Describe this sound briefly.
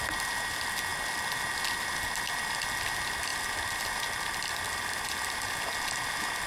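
Heard underwater: a steady hiss with scattered sharp clicks and crackles and a faint steady high tone.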